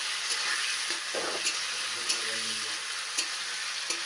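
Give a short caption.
Green chillies and spices frying in hot oil in a metal kadai, sizzling steadily, with the clicks and scrapes of a spatula stirring against the pan.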